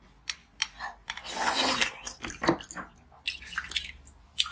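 Soft, slushy frozen green-coloured water being scooped and eaten with a metal spoon: sharp clicks and scrapes of the spoon, and a wet crunching stretch of mouthfuls of ice about halfway through.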